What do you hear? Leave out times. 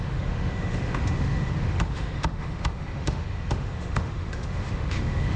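A cleaver chopping meat on a chopping block.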